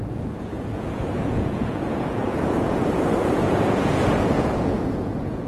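Atlantic Ocean surf: a wave breaks and rushes in, swelling to its loudest about four seconds in and then washing back down, over a constant low rumble of surf.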